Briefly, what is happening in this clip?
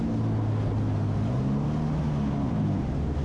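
Jet ski engine running at speed, its pitch rising and falling a few times as the throttle changes, over a steady rush of wind and water.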